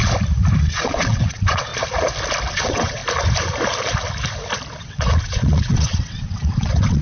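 Water splashing as legs wade through shallow, knee-deep paddy water, stride after stride. A low rumble comes in about two-thirds of the way through.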